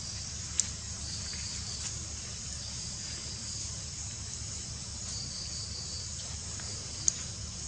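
Steady high-pitched chirring of insects, with a low steady rumble underneath and a couple of faint clicks.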